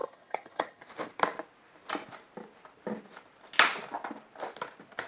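Plastic cling film crinkling and crackling as it is stretched and pressed over the rim of a plastic mixing bowl, in irregular short rustles, the loudest a little under four seconds in.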